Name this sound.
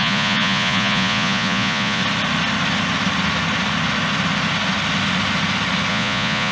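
machinery engine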